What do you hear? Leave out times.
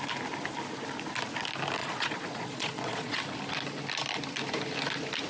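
Small billiard balls rolling and knocking along a plastic rain-gutter marble run with water flowing through it.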